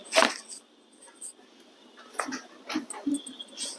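A sharp crack about half a second in, then a few fainter clicks and knocks, during hands-on chiropractic manipulation of the back.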